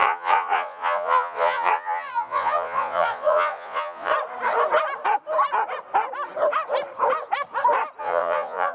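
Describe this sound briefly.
A pack of boar-hunting dogs barking and yelping without pause, many voices overlapping.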